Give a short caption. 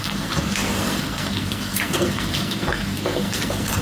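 Bonito steaks sizzling faintly in oil in a cast-iron grill pan, with scattered small pops and crackles.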